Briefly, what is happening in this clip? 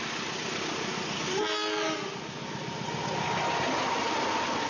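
CC 201 diesel-electric locomotive approaching, its sound growing steadily louder.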